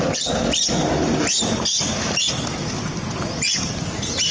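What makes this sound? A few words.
monkey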